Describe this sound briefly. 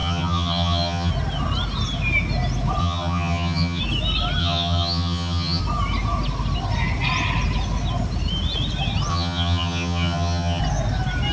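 A dawn chorus of many birds chirping and trilling at once, with some lower calls among them, over a steady low rumble.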